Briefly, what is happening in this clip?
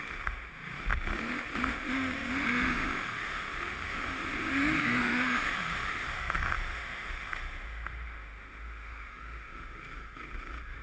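Dirt bike engine running under way, its pitch rising and falling repeatedly as the throttle is opened and closed.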